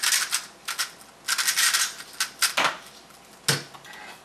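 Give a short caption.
3x3 Rubik's cube being turned at speed during a speedsolve: rapid flurries of plastic clicks and clacks as the layers snap round, broken by short pauses.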